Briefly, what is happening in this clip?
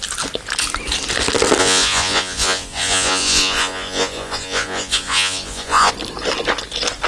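Close-miked biting and chewing of sauce-coated boiled corn on the cob: a steady run of small crunchy, wet chewing clicks.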